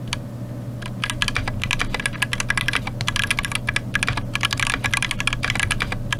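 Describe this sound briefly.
Fast typing on a KBDfans Tofu 60 custom mechanical keyboard with linear NovelKeys Silk Red switches on a brass plate, in runs of keystrokes broken by brief pauses. The board is tray-mounted, so each keystroke makes the case ping, which the builder puts down to the mounting points touching the bottom of the case.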